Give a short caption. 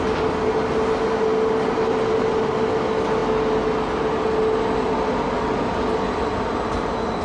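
A two-car high-floor tram running past close by on street track, its wheels rumbling on the rails.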